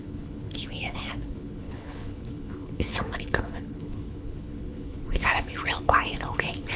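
A woman whispering close to the microphone in a few short, unintelligible spells, about half a second in, around three seconds in and again near the end, over a faint steady hum.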